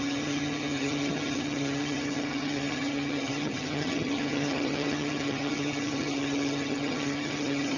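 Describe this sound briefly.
Pet blow dryer running steadily on a dog's coat: a constant rush of air with a steady hum.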